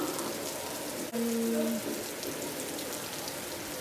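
Steady rain falling, an even hiss that runs on throughout, with a short held vocal sound about one and a half seconds in.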